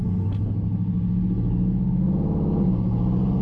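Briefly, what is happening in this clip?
Pickup truck's engine pulling away and accelerating, heard from inside the cab.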